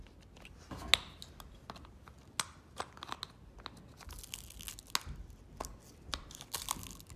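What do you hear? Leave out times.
Screwdriver prying and scraping inside an opened glow plug relay (solenoid) housing: a run of small clicks and scrapes of metal on metal and on the coil's wrapping.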